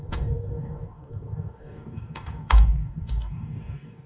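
A few scattered computer keyboard keystrokes, single clicks with short gaps, clustered about two and a half to three and a half seconds in.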